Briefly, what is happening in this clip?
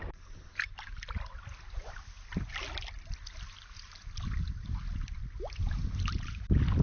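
Wooden kayak paddle dipping into calm sea water, with scattered splashes and drips from the blade on each stroke.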